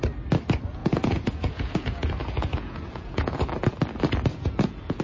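Fireworks display: many sharp bangs in quick, irregular succession over a continuous low rumble.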